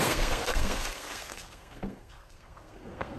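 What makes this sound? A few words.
water splash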